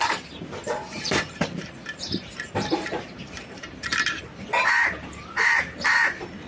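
Small sharp metal clicks as a screwdriver works the screw terminals on an electric iron's thermostat plate, followed by several short, harsh bird calls about four and a half to six seconds in.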